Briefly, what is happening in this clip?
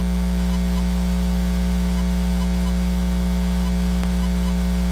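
Steady electrical mains hum with a faint hiss.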